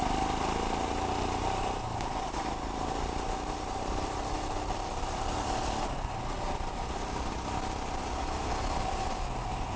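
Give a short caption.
Royal Enfield Himalayan's 411 cc single-cylinder engine running as the motorcycle is ridden at low speed.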